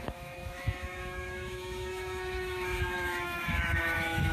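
Radio-controlled model Tucano plane's motor and propeller, a steady pitched whine from overhead that grows louder near the end as the plane comes closer. Low rumbling thumps sound underneath, with a sharp click about a third of a second in.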